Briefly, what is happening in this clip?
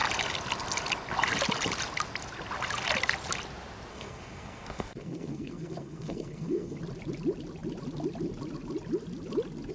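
Muffled water sound through a submerged camera's microphone: a low rumble with dense fine crackling and gurgling.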